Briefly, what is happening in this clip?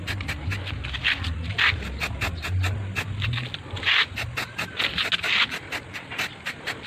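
Aerosol can of acrylic lacquer spray paint hissing in several short bursts as black paint is sprayed onto metal parts, over a fast, even clicking.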